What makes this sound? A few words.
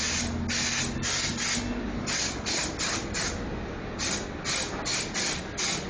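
steam cleaner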